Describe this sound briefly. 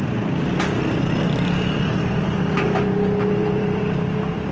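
Steady low engine drone.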